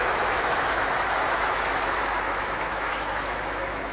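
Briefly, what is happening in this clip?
Crowd applauding, the clapping dying away gradually.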